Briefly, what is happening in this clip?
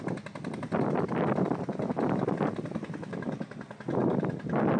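Engine of a wooden river cargo boat chugging steadily as it passes, a fast even putter. Loud, irregular gusts of wind buffet the microphone over it.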